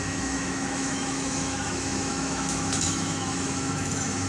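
A steady mechanical hum with a brief click about two and a half seconds in.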